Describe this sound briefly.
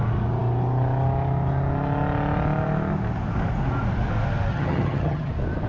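A motor vehicle's engine running with a loud, steady low rumble.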